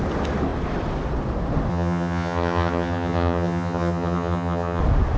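Steady wind buffeting the microphone over the wash of sea waves.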